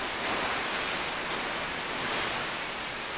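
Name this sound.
rushing noise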